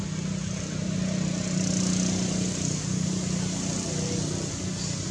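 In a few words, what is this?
engine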